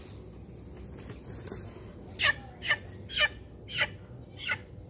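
A chicken squawking in six short calls, about two a second, beginning about two and a half seconds in, as it is caught and held by hand.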